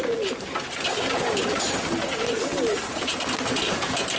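Macedonian Donek pigeons cooing, several wavering coos about once a second, over scattered sharp clicks and scuffles from the flock.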